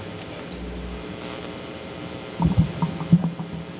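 Handling noise from a handheld microphone: a cluster of dull thumps and rumbles between about two and a half and three and a half seconds in, over a low steady hum.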